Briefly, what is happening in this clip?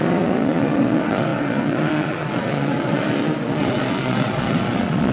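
Two-stroke Yamaha F1ZR underbone race motorcycles revving hard as they race past, engine pitch repeatedly climbing and dropping with throttle and gear changes.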